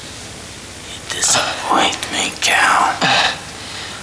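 A man's strained, breathy gasps and short croaking vocal sounds as he is choked by the throat, starting about a second in and coming in several short pushes.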